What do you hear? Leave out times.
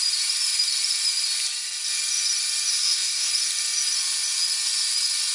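Milling machine spindle whining steadily as a 90-degree double-angle cutter cuts spline grooves into a metal axle shaft held in an indexing head.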